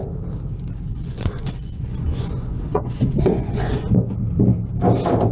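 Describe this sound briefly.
Tie-down hooks and chain being handled, giving irregular metal clinks, rattles and clanks over a steady low hum.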